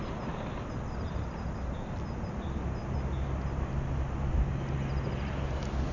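Open-air ambience on a frozen lake: a steady noise of wind and surroundings, with faint high bird chirps in short groups. The low hum of a distant engine sets in about two and a half seconds in.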